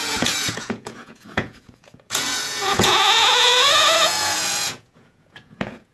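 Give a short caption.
Cordless electric screwdriver with a planetary gearbox, repowered with lithium 18650 cells, driving screws into chipboard.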